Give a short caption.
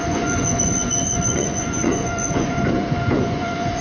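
A Tokyo Metro Ginza Line 1000-series subway train rolls slowly over a level crossing, its wheels clacking over the rails.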